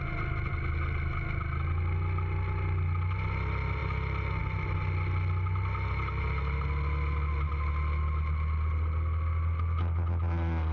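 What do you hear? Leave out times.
Go-kart motors running flat out on a track, their pitch rising and falling as the karts speed up and slow through the corners, over a steady low rumble.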